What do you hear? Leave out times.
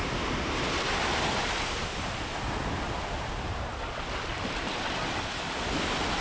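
Sea surf breaking and washing up the beach.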